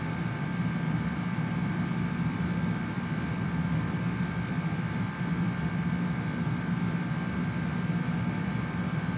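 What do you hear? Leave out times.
Steady room hum and hiss, unchanging, with a low hum and a few faint high whining tones over it.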